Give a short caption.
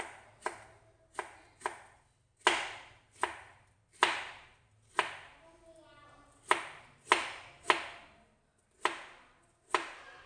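Kitchen knife slicing bamboo shoots into thin strips on a plastic cutting board.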